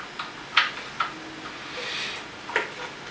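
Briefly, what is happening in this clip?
Small hand wrench clicking and ticking against the metal head of a Bridgeport J-head milling machine as its bolts are worked loose.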